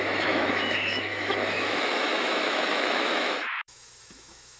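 A loud steady rushing noise with a low hum beneath it for the first two seconds, cutting off abruptly nearly four seconds in.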